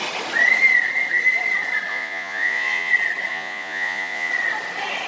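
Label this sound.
whistle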